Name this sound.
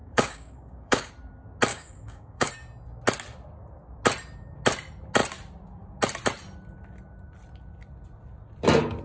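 BB pistol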